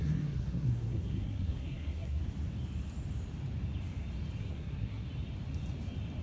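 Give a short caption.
Birds chirping in woodland over a steady low rumble.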